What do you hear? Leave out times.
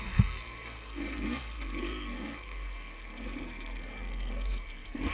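KTM 200 XC-W's two-stroke single-cylinder engine revving up and down at low trail speed.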